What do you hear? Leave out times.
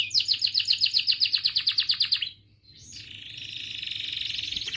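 Domestic canary singing in long phrases of rapid repeated chirps and rolling trills, pausing briefly a few times.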